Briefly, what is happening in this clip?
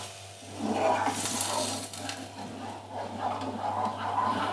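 Spatula stirring and scraping a semolina-and-ground-almond mixture in a non-stick pan as the just-added water cooks into it.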